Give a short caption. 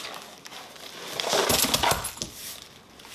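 Cardboard box and plastic packaging rustling and crinkling as LED grow light panels are pulled out.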